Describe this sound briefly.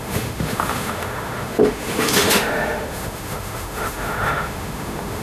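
Handling noises as a cloth rag wipes seeping oil off a painted metal steam-loco cylinder block on a wooden bench.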